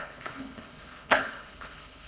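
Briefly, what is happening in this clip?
Roller sponge mop sliding over ceramic floor tiles with a hissing swish.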